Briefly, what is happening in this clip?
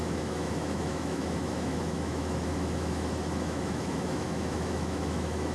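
Steady drone of an aircraft cabin in cruise flight at about 30,000 feet: engine and airflow noise with a strong low hum and a few faint steady tones above it, unchanging throughout.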